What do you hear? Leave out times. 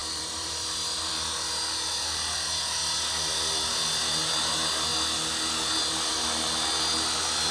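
450-size radio-controlled helicopter in an Airwolf scale body, its motor and rotor whining steadily as it hovers low and touches down.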